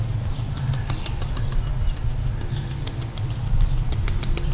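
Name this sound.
ticking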